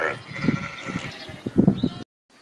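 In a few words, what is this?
sheep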